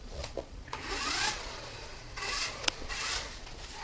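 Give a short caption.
Remote-control toy Corvette driving on a wooden floor: its small electric motor and wheels whirring and rubbing in uneven spurts, with a few sharp clicks.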